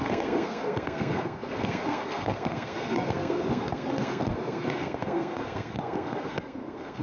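Handling noise of a camera carried through a cave passage, rustling with irregular knocks and clicks as cavers move over the rock; it starts abruptly at the beginning.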